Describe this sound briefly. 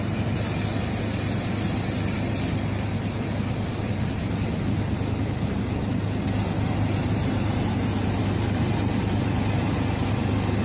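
Gas-fired drum roaster for sunflower seeds running: the burner flame hisses steadily inside the turning drum over a low, even motor hum.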